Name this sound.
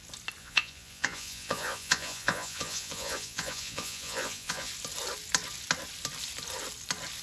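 stir-frying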